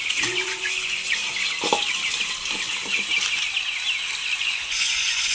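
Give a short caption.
Chickens clucking over a dense, steady high chirping.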